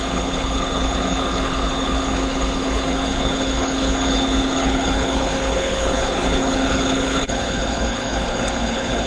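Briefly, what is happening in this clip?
Doosan Puma 300C CNC turning center running a program: a steady machine hum with several whining tones.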